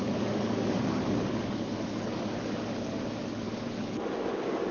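Steady rushing noise with a low hum under it, its tone changing abruptly about four seconds in.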